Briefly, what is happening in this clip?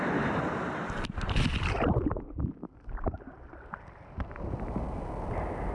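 Ocean waves washing in and breaking.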